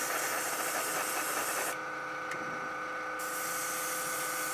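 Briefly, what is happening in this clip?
Iwata Eclipse HP-CS gravity-feed airbrush spraying paint: a steady hiss of air and paint, with a steady machine whine underneath.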